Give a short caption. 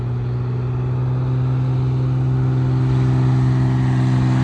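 Single-engine floatplane's engine and propeller droning on landing approach, growing steadily louder as it comes in low over the water.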